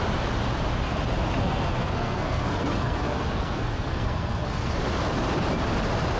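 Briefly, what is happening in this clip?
Small ocean waves washing up on a shallow sandy shore, a steady rush of surf, with wind blowing on the microphone.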